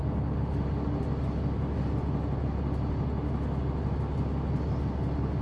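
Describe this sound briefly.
Caterpillar C9 ACERT inline-six diesel of a Neoplan AN459 articulated transit bus, heard from the rear seats, running steadily at an even engine speed.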